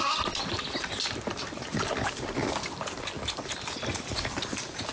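A Zwartbles lamb bleats once, ending about half a second in. After that come soft scattered clicks and rustles as lambs suck at the bottle teats and shift in the straw, with a sharper click about a second in.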